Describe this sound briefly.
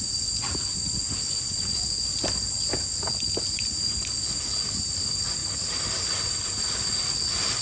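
Insects droning steadily at a high pitch.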